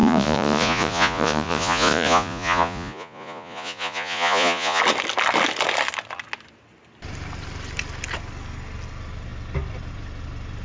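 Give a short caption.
A car tyre crushing objects.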